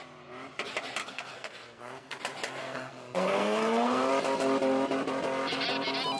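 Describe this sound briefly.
Toyota Land Cruiser engine revving hard as the SUV drives fast through loose sand.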